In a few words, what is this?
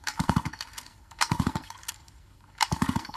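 chainsaw starter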